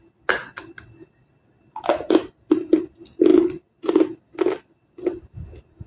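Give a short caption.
Crisp crunching as a thin, brittle white layer of earthy material is bitten off and chewed.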